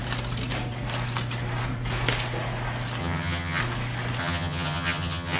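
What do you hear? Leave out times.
Aluminium foil crinkling and crackling in scattered bursts as a foil packet is unfolded and flattened by hand, over a steady low hum.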